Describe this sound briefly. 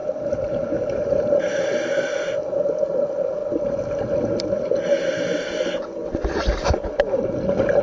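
Scuba diver breathing through a regulator underwater.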